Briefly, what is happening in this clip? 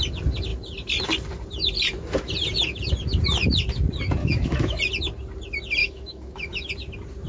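Young Harati chickens cheeping and clucking as they peck at a plate of greens.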